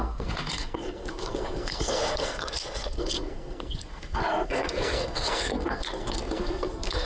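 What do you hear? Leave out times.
Close-miked eating of bone marrow: wet sucking and chewing, with short clicks and scrapes of a small utensil scooping the marrow out of the cut bone.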